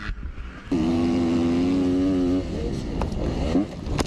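Dirt bike engine heard from the rider's on-board camera: about a second in it opens up to a loud, steady high rev, then a little past halfway the revs drop and rise and fall unevenly.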